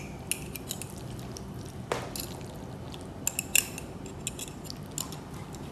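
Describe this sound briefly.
Metal fork tines clinking and scraping lightly against a ceramic plate while twirling spaghetti, a dozen or so faint, irregular clicks.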